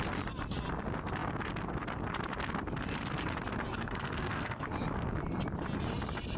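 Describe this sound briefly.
Heavy wind buffeting the microphone over the steady running of a motorboat's engine and water rushing past the hull, as the boat crosses choppy sea.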